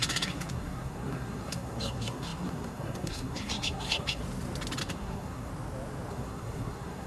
Sparrows in their bush (bed time). Workers in village street. Distant traffic noise. Passing plane. We can also hear swift calls.
Moineaux dans leur buisson (à l’heure du coucher). Voix d'ouvriers dans la rue du village. Bruit de trafic lointain. Passage d’un avion. On peut aussi entendre des martinets.
Roskilde, Denmark, 1 August 2018